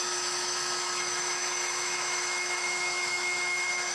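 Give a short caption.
Router on a home-built CNC machine running steadily while it mills away the waste wood of an inlay plug, a constant whine mixed with cutting noise.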